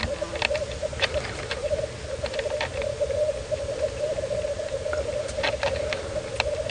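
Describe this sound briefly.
Black grouse cocks lekking: a continuous low bubbling, cooing chorus, broken by frequent short sharp sounds.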